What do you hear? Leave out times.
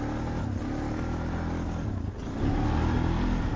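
Honda Foreman ATV's single-cylinder engine running under way, the revs rising and falling as it is ridden.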